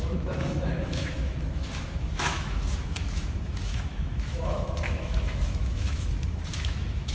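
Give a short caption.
Footsteps and knocks of camera handling while walking, over a steady low rumble.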